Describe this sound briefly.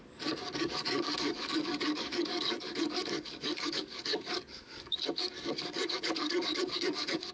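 The saw blade of a Victorinox RangerGrip 130 mm pocket knife cutting through a wooden pole in quick back-and-forth strokes.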